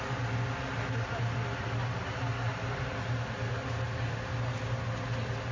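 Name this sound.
ferry engine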